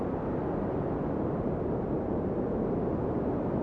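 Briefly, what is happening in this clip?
Storm wind blowing across the microphone: a steady, low rushing noise with no letup.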